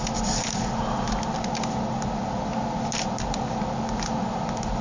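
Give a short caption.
A steady low hum with scattered light clicks and crackles.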